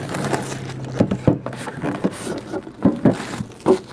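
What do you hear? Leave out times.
Shrink-wrap being torn off a trading-card tin.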